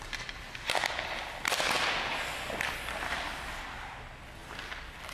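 Several sharp cracks of hockey sticks and pucks on an ice rink, each followed by a long echo off the arena walls, over a steady low hum.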